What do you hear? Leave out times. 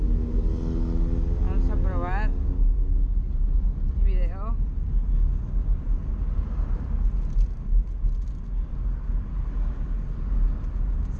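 Car cabin noise while driving: a steady low road and engine rumble.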